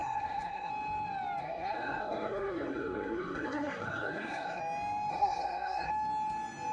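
Japanese fire engine sirens wailing: a long held tone slides down, then climbs back up, with a second overlapping siren a beat behind. Near the end the tone starts to fall again.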